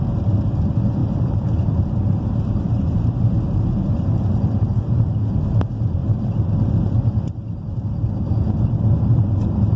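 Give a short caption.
Road noise inside a Chevrolet car driving on a rain-wet road.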